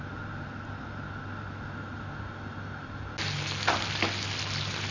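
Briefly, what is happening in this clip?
Tiger prawns sizzling in olive oil with garlic in a frying pan over low heat.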